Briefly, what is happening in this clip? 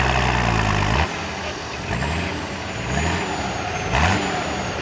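Off-road 4x4 truck engine working hard while stuck bonnet-deep in a mud bog.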